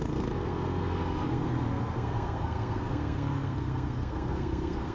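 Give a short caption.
Motorcycle engine running under way, its pitch stepping up and down several times as the revs change.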